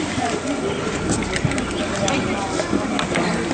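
Distant voices of a group of children and adults chattering on an open football pitch, with a few faint sharp clicks and one clearer click near the end.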